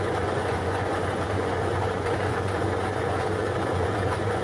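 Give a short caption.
A lottery ball draw machine runs steadily, its blower keeping the balls tumbling in its clear chambers.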